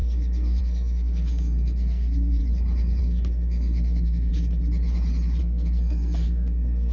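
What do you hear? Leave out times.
Faber-Castell Polychromos coloured pencil scratching on colouring-book paper in a run of quick, short feathering strokes, with a steady low hum underneath.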